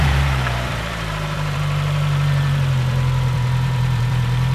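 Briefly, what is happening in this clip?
NA Mazda Miata's inline-four engine idling just after a cold start, running on freshly installed hydraulic lifters, with the lifter tick pretty much gone.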